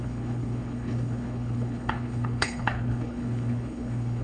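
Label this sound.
spoon and bowl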